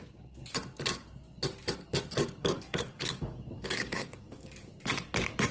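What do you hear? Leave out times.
Thick freezer frost crunching and crackling as fingers press into and break it, in quick irregular runs of crisp clicks.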